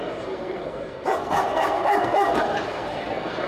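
Men barking like dogs, the Omega Psi Phi fraternity's "Que" bark: a quick run of four or five short, sharp barks about a second in, over crowd chatter.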